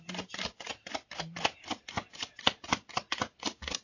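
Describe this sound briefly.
A deck of tarot cards being shuffled by hand.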